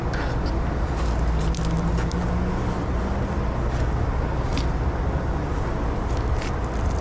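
Steady low rumble of a vehicle engine, with its tone rising slowly about two seconds in, and a few faint clicks.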